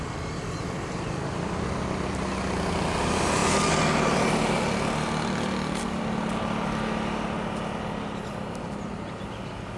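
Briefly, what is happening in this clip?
Road traffic with a steady low engine rumble. Two vehicles pass close by.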